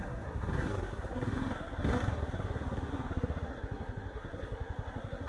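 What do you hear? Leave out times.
Yamaha XTZ 250 Ténéré's single-cylinder engine running as the bike is ridden over rough, rutted dirt, its revs rising and falling. Irregular clattering knocks and thuds come from the bike jolting over the ruts.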